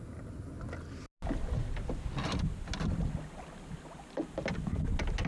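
Knocks and bumps of gear against a canoe's hull over a low rumble of wind on the microphone, starting about one and a half seconds in after a quieter stretch.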